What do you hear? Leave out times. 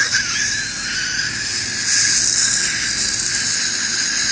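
High-speed air-turbine dental handpiece running with a high whine and hiss while cutting a front tooth for a composite filling.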